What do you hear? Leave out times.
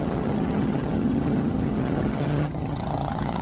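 Rental go-kart engine running, heard from on board, its revs rising and falling through the corners.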